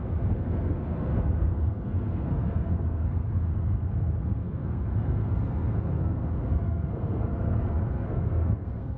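Road and engine noise inside a moving car's cabin: a loud, steady low rumble with a faint steady hum above it, which drops away about a second before the end.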